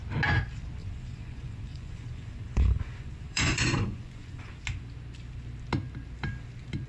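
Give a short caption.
Kitchen utensils and dishes clinking and knocking together in separate strikes, about eight in all.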